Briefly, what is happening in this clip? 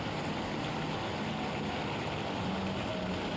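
Water pouring over a low concrete spillway into the pool below: a steady, unbroken rushing.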